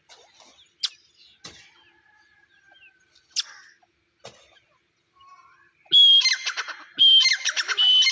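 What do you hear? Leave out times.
Grey francolin calling.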